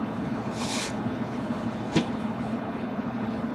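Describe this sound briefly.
JR Hokkaido H100-series diesel-electric railcar standing with its engine idling, a steady hum.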